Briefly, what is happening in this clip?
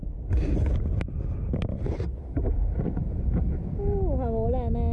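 Wind rushing over the camera's microphone in flight under a tandem paraglider, a steady heavy buffeting. Short voice sounds come through it now and then.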